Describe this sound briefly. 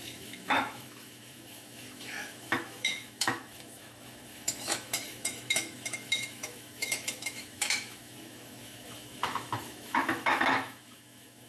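Metal spoon scraping and clinking against glass bowls while potato salad is scooped from one glass bowl into a square glass dish. Irregular light clinks.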